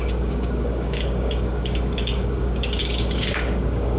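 Metal garlic press squeezing a clove of garlic: small clicks from the handles and a crushing squish, busiest about two and a half seconds in.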